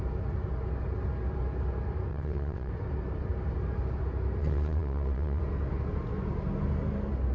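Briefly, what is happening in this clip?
Scania N94UD double-decker bus driving, with a steady, heavy diesel rumble. The whine of its ZF Ecomat 5-speed automatic gearbox rises and falls in pitch, and a few short knocks come from the bodywork or fittings.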